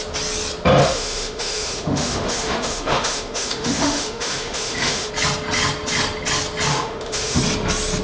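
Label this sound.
spray can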